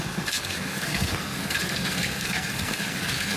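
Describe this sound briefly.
Tractor engine running steadily while pulling a disc harrow through tilled soil, with scattered sharp clicks and knocks over the hum.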